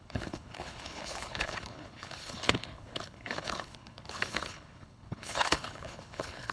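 Earbud retail box being handled and turned close to the microphone: cardboard and plastic packaging rustling and crinkling against the fingers, with small sharp clicks and a louder crinkle about five and a half seconds in.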